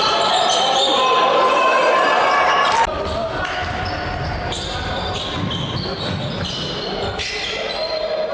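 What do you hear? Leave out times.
Live game sound of basketball on a hardwood court in a large, echoing sports hall: the ball bouncing, with voices of players and the crowd. The sound changes abruptly a few times as the footage cuts between games.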